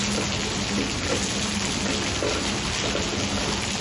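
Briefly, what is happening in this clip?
Steady heavy rain falling on thick foliage and concrete, a continuous hiss dotted with countless small drop impacts.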